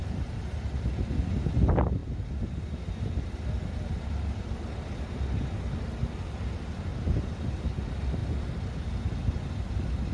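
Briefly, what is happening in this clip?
Microfiber cloth rubbing over an aluminium alloy wheel, over a steady low rumble.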